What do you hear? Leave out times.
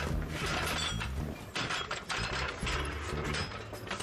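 Steel floor jack being pushed on its wheels across a concrete floor, clanking and clinking irregularly with repeated metal knocks.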